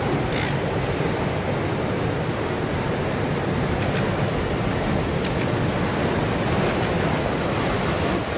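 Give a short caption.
Ocean surf breaking and washing against rocks, a steady rushing.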